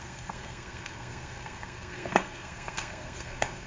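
A few light knocks of a spatula against the metal pan of simmering pork stew, starting about halfway through, over a faint quiet background.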